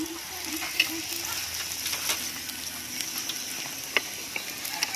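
Eggs sizzling in cut-open beer cans on a grill, with a steady soft hiss and scattered small pops and crackles.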